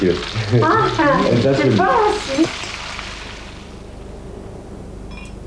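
A pork joint sizzling as it is sealed in a pan of hot oil and butter. The sizzle fades away about halfway through.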